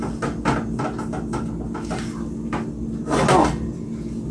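A spatula stirring and scraping cooked shredded pork in a pot, with its liquid cooked off, making a run of small clicks and scrapes against the pot. There is one louder clatter about three and a half seconds in.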